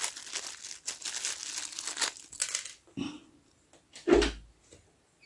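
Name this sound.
crochet handling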